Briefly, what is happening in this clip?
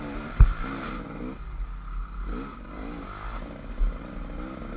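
Off-road dirt bike engine under way, its revs rising and falling repeatedly as the throttle is worked. A few sharp knocks break through.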